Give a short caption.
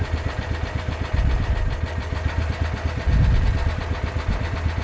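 Small generator engine running on HHO (hydrogen-oxygen gas from an electrolyzer).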